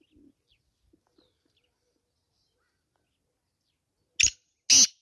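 Black francolin calling: a quick run of three harsh, grating notes about four seconds in, after a quiet stretch with only faint small clicks.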